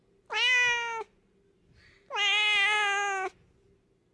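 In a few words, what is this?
cat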